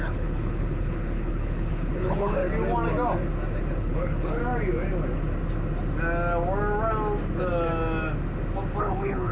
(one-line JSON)
{"title": "Montreal: Monkland to Sherbrooke (bus #19) - Monkland to Sherbrooke (bus #19)", "date": "2008-11-11 17:00:00", "description": "equipment used: Sansa e200 w/ Rockbox\nRiding the 17 bus south from CDN to NDG with some drunks from Laval and a few crotchety Jamaican ladies", "latitude": "45.48", "longitude": "-73.62", "altitude": "73", "timezone": "America/Montreal"}